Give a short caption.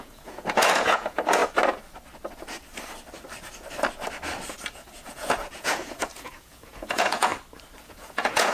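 A Samoyed working a plastic Trixie Move2Win dog puzzle board with its nose: irregular clicks, knocks and scrapes of the plastic board and its sliding pieces, louder in a few short clusters.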